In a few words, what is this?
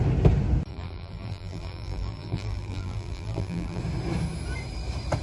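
train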